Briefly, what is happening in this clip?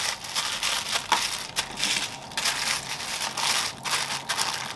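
Dense crinkling and crumpling of a wrapping-like material in two long spells.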